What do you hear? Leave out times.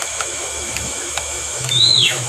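Small DC motors of a homemade RC car humming faintly as it drives over floor tiles, with a few light clicks.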